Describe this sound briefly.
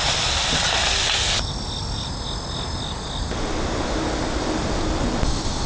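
Outdoor ambience of insects chirping.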